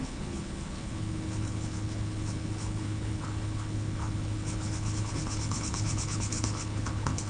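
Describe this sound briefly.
Felt-tip pen drawing on paper: short scratchy strokes in several spells with pauses between, over a low steady hum.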